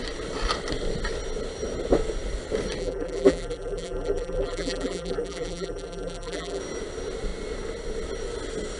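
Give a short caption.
Fire hose nozzle spraying a water stream into a burning structure: a steady rushing hiss, with a few sharp knocks scattered through.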